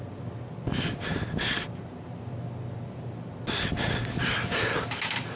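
A man panting and gasping hard from running, in short rough breaths that come in two spells, over a low steady hum.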